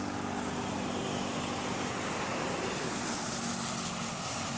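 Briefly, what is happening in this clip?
A Boeing 737's twin jet engines at takeoff thrust: a loud, steady rush as the airliner rolls down the runway and climbs away.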